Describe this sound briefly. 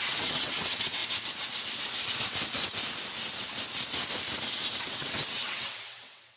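Milling-machine spindle running with a steady whine.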